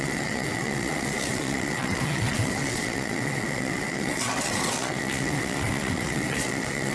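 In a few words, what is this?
boiling pot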